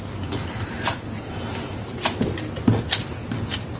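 Light rustling of thin card paper with a handful of sharp little clicks, as small die-cut paper flower pieces are handled and pressed into shape with a shaping tool.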